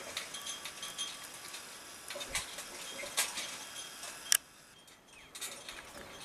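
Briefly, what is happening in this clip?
Outdoor harbour background: a steady faint hiss with a few scattered sharp clicks and knocks.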